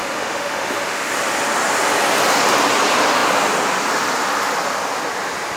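A road vehicle passing by, its tyre and engine noise swelling to a peak about two and a half seconds in, then fading away.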